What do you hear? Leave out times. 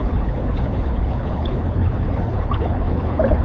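River current trickling and rippling steadily.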